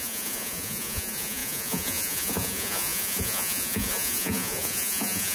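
Chopped onions and garlic sizzling in hot olive oil in a frying pan, with a steady high hiss. From about two seconds in, a wooden spoon scrapes and taps against the pan about twice a second as they are stirred.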